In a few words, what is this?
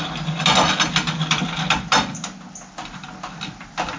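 lathe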